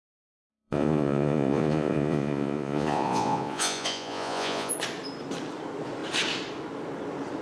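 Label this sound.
foundry burner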